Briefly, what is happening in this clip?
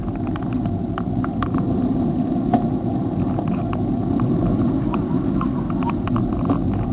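Steady rumbling noise of riding a bicycle through streets, mostly wind on the microphone and rolling noise.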